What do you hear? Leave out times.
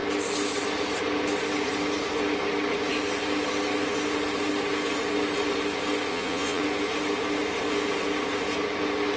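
Wood lathe running with a steady motor hum while P240 sandpaper is held against the spinning wooden spindle. The sanding gives a rasping hiss that swells and fades as the paper is pressed on and lifted off.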